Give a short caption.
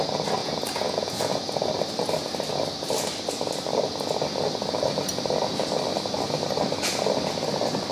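Steady operating-room hum and hiss with scattered faint clicks of metal surgical instruments, needle holders and forceps, as a skin incision is sutured.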